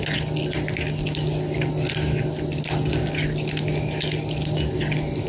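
A hand squeezing soaked tamarind pulp in water in a steel bowl: faint, irregular wet squelches and small clicks.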